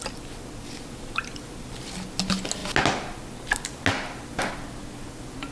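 Sauce liquids being measured into a small glass bowl: light taps of a metal measuring spoon and a thin pour of liquid, with two sharp clinks about a second apart a little past halfway.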